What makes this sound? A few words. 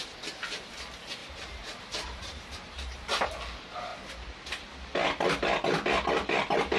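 spray bottle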